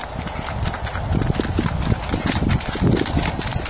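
Hoofbeats of an Icelandic horse on a gravel track: a quick, even beat of about four strikes a second, getting louder as the horse comes closer.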